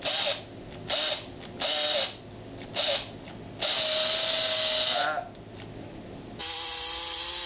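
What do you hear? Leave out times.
Ryobi cordless electric chainsaw's brushed DC motor run in on-off trigger bursts.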